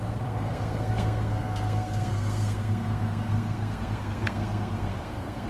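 Double-stack container freight train rolling past at a distance: a steady low drone with a few faint clicks.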